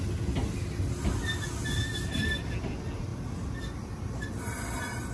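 Izukyu 2100 series 'Resort 21' electric train (the Kinme Train) rolling slowly along a station platform: a low rumble of wheels on rail with a few sharp clicks over rail joints. High wheel squeals come about one and a half seconds in and again briefly near the end.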